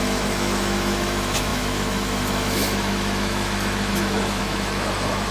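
Freight aerial tramway's machinery running with a steady, even hum, with a couple of light clicks.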